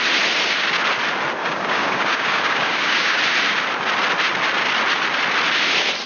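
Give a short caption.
Loud wind rush over the microphone of a camera on a road bicycle descending at speed, swelling and easing a little.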